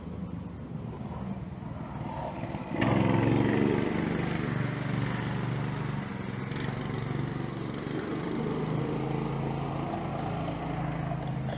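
An engine running steadily, with a low hum; it turns suddenly louder and fuller about three seconds in and stays so.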